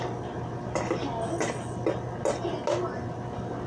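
A run of about six short, sharp clicks and taps over about three seconds, from a small plastic bottle being handled.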